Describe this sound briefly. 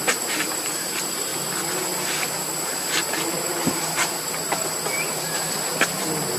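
Steady high-pitched drone of insects, with a few sharp clicks scattered through it.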